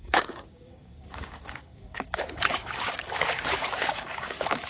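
Hand sloshing and splashing a toy around in a plastic bucket of muddy water, starting lightly and turning into dense, continuous churning about two seconds in. A single sharp knock comes just before the sloshing starts.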